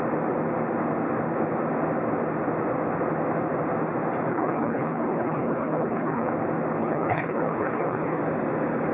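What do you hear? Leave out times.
Airbus A320 cabin noise in flight, heard from a window seat over the wing: a steady drone of engine and rushing air with a low constant hum, unchanging throughout.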